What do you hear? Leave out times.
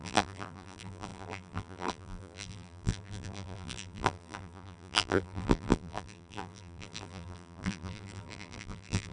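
Irregular sharp metal knocks and clicks with scraping and a few brief squeaks, as the three-piece hydraulic gear-pump casing of a John Deere Model M tractor is worked apart by hand with tools; it comes apart only with difficulty.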